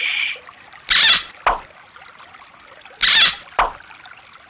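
Three short water splashes, about two seconds apart, each followed by a quicker, lower splash, over the faint steady trickle of a shallow stream.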